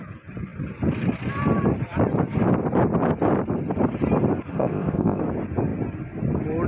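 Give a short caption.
Brief voices over the noise of a moving vehicle.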